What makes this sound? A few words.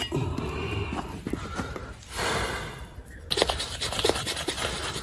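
scraper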